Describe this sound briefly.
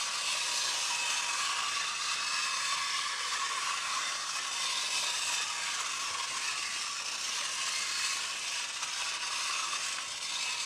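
Clockwork spring motor and gear train of a 1999 Schylling tinplate railroad hand car running, a steady mechanical whirring as the wound-up toy drives along.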